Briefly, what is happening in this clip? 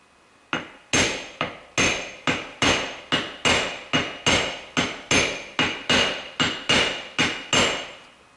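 Hammer blows on a steel tube driver, seating the oil seal in a Dodge NV4500 transmission's front bearing retainer.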